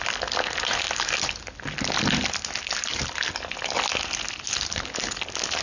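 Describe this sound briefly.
Hands squeezing and kneading wet slime mixed with small beads in a glass dish. First come separate sticky squelches and clicks.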